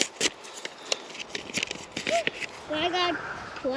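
Paper seed packet being torn open and crinkled between the fingers: a quick run of sharp crackles and rips, with a brief voice sound near the end.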